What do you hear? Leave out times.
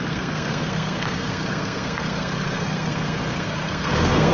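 JCB 3DX backhoe loader's diesel engine idling steadily.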